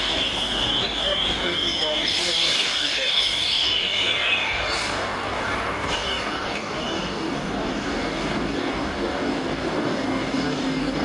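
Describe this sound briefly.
ScotRail Class 320 electric multiple unit running into the platform.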